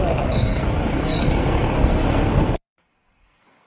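Wind rushing over a camera microphone moving with cyclists on the road, with a short high beep repeating about every 0.7 s. About three seconds in the sound cuts off suddenly to near silence.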